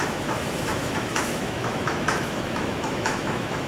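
Chalk tapping on a blackboard: a quick, irregular run of short clicks, about three a second, as small dots are marked on the board, over a steady hiss.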